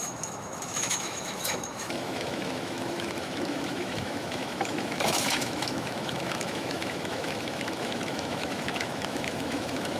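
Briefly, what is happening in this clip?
Steady outdoor background noise with a few scattered sharp clicks.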